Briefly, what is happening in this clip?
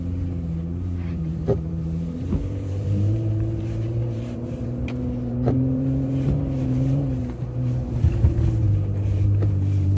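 Jeep Gladiator's engine pulling at low speed up a rocky off-road trail, heard from inside the cab. Its pitch climbs and drops a few times as the throttle is worked, with a few light knocks.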